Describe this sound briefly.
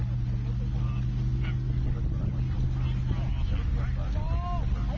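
Outdoor field sound dominated by a heavy low rumble, with scattered short distant shouts and calls from the players.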